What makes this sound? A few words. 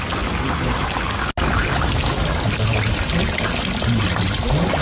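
stream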